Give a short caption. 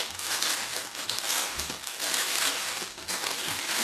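Clear plastic garment bag crinkling and rustling continuously as it is pulled open and handled to take out a folded blouse.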